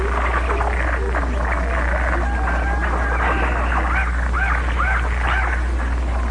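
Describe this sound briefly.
Motorboat engine running.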